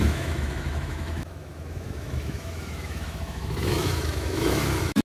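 Bajaj Pulsar motorcycle engine, freshly rebuilt after a seizure, being revved: it revs, falls back about one and a half seconds in, revs up again near the end, then cuts off suddenly.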